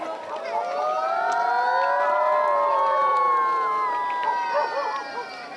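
Several children hidden in the dark howling long, overlapping ghost 'uuuh' sounds, each voice sliding slowly up and down in pitch. The howls swell to their loudest in the middle, then waver and tail off near the end.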